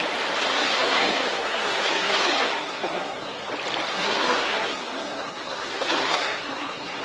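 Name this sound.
lake waves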